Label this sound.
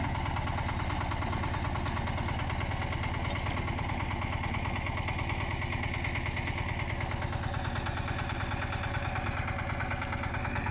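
power tiller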